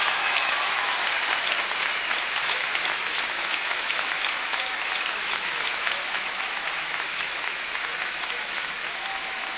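Large audience applauding, a dense steady clapping that slowly dies down.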